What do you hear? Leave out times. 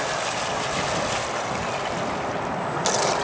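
Steady rushing hiss of choppy water as an electric RC mono-hull boat, converted from gas, runs in slowly toward the bank; the boat itself is quiet.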